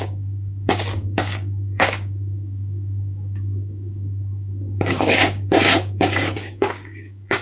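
Spatula scraping thick ricotta-and-chocolate cream out of a mixing bowl, with sharp taps of the spatula against the bowl. Scattered taps come first, and a denser stretch of scraping with several taps follows about four and a half seconds in.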